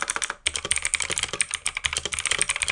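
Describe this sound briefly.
Steady typing on an Anko Mini 60% mechanical keyboard with Xinda blue clicky switches in a plastic plate and case. It makes a dense, continuous stream of loud clicks, broken by a few short pauses.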